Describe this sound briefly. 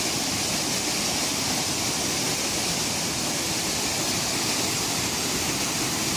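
Waterfall cascading down steps of rock: a loud, steady rush of white water that stays even throughout.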